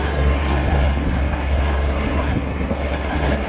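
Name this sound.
diesel train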